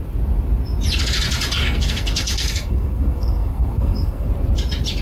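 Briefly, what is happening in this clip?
Small birds at a garden seed feeder.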